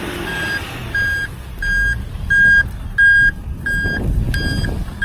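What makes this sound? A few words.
reversing alarm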